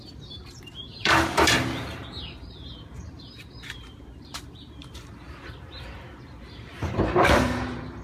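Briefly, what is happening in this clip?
Small birds chirping steadily, broken by a few loud clanks with a short ringing tail.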